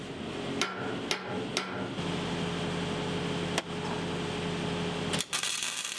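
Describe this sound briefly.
Hammer striking steel dogs and wedges to pull a steel doubler plate tight against a boat hull for welding.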